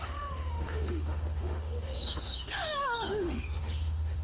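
Birds calling: several wavering whistled calls that slide down in pitch, the loudest about three seconds in.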